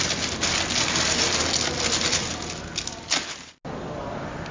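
Plastic sandwich bag crinkling and rustling in a dense crackle as crackers are pulled out of it and bitten into. It stops abruptly about four seconds in, leaving only a softer rustle.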